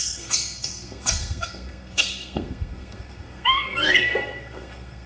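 Young macaques eating boiled sweet potato. A run of sharp, wet smacking and chewing noises fills the first couple of seconds, then a few short, high squeaks rising in pitch come about four seconds in.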